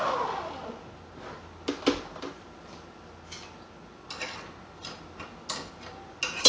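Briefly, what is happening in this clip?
Electric stand mixer running steadily.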